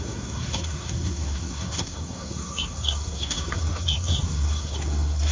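Chickens in a coop: a run of short, high peeping chirps in the second half, with a few faint clicks over a steady low rumble.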